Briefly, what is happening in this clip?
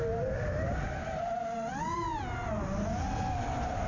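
Armattan Rooster racing quad's brushless motors and propellers whining as they are throttled.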